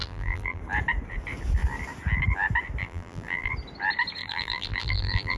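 A chorus of marsh frogs calling: many short croaks overlapping, several a second. A fast, high trill joins in over the last couple of seconds.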